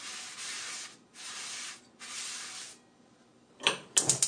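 Paper towel wiping out a frying pan: three long rubbing strokes with short breaks between them, then a quick run of sharp clicks near the end.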